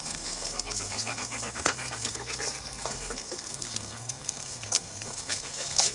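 A litter of two-week-old puppies lapping and smacking at soft food from a dish: many quick, irregular wet clicks. This is their first supplementary feeding, and they are still learning to take food.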